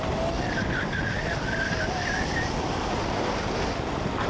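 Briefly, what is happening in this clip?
Electric drift kart's motor whining, its pitch rising and falling with speed.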